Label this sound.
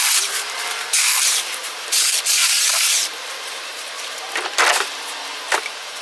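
foliage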